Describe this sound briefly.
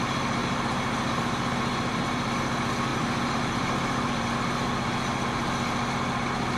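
Telehandler engine idling steadily, an even hum that holds one pitch.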